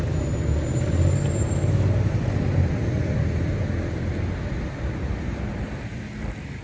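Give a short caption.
Road traffic.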